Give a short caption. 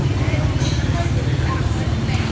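Street-market traffic.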